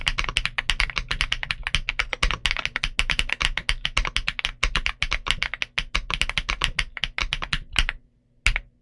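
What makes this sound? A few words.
mechanical keyboard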